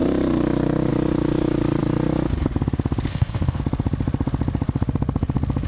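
Dirt bike engine running under throttle, its pitch wavering up and down. About two seconds in it drops off to a low, rapid, even pulsing.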